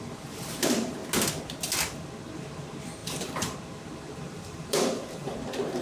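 Perforated metal trays handled and stacked by hand, clanking against each other in sharp metallic knocks: three close together about half a second in, a loud one about four and a half seconds in. A steady machine hum runs underneath.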